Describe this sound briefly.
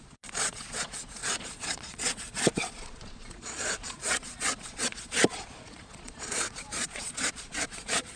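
Steel cleaver slicing the knobbly green rind off an unripe jackfruit: quick repeated scraping, rasping strokes through the firm skin and flesh.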